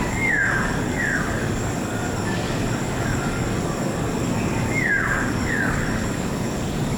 Soundscapes > Urban
Dawn chorus and sunrise in a Filipino suburb. I made this recording at about 5:15AM, from the terrace of a house located at Santa Monica Heights, which is a costal residential area near Calapan city (oriental Mindoro, Philippines). One can hear the atmosphere of this place during sunrise, with some crickets, dawn chorus from local birds that I don’t know, roosters and dogs in the distance, distant traffic hum, and few vehicles passing by in the surroundings. At #11:45, one can hear cicadas starting their noise, and at #17:17, the bell from the nearby church starts ringing. Recorded in July 2025 with a Zoom H6essential (built-in XY microphones). Fade in/out applied in Audacity.